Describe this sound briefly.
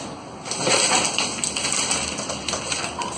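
Cardboard box flaps and plastic-bagged parts rustling and crinkling as they are handled and lifted out of a shipping box, with scattered light knocks.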